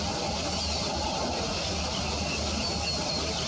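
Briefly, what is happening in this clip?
Steady outdoor rumble and hiss.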